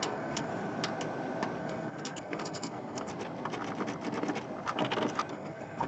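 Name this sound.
hand tools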